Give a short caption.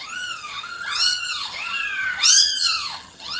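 Cats mewing.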